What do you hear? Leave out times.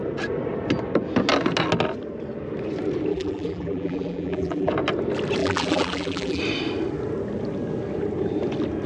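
A conventional fishing reel being cranked to bring a hooked fish up on a kayak.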